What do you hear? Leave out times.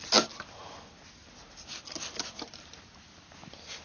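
Short, faint spritzes from a handheld plastic spray bottle wetting hair, coming at irregular intervals.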